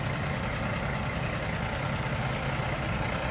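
Semi-truck diesel engine idling steadily, an even low hum that does not change.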